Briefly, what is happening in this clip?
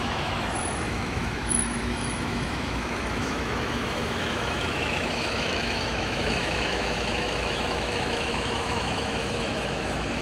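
Steady city street traffic.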